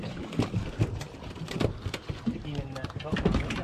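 Irregular knocks and thumps in a boat as a freshly caught fish is brought aboard and lands and moves on the deck, with low voices under it.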